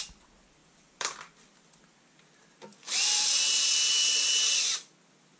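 Cordless drill-driver backing screws out of a moving-head light's arm cover. Its motor whine stops just after the start, a light click comes about a second in, and about three seconds in it runs again steadily for about two seconds on the next screw.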